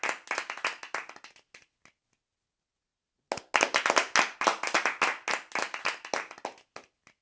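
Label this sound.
clapping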